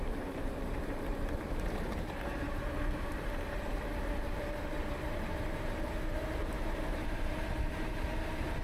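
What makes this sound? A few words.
vehicle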